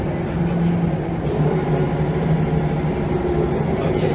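Scania L94UB bus's rear-mounted diesel engine running with a steady drone, heard from inside the passenger saloon.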